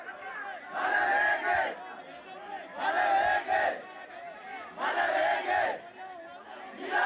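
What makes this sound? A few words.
crowd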